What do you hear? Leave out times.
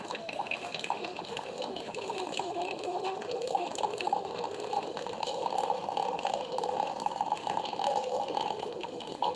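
Keurig K-Supreme Plus coffee maker brewing a K-Cup pod: a steady stream of hot coffee splashing and filling into a glass mug.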